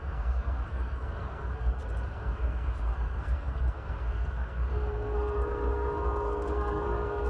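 Amtrak Vermonter passenger train rolling along the track, a steady rumble heard from inside the coach. About four and a half seconds in, the locomotive's horn sounds one long held chord that lasts to the end.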